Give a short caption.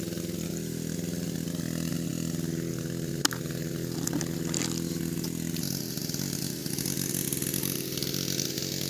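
A small engine runs steadily with an even drone that never stops. A few sharp clicks stand out over it.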